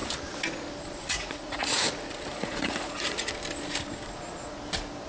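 A narrow spade digging a trench in turf and soil: a handful of sharp crunches as the blade stabs in and levers out clods, the loudest a little over a second in, with a longer gritty scrape about two seconds in and another crunch near the end.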